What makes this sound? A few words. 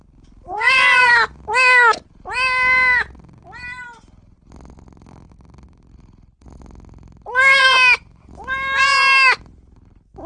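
kitten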